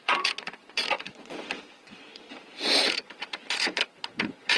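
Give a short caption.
Hand ratchet with a 10 mm socket on an extension clicking in short, irregular runs as a small bolt on the radiator mounting is turned.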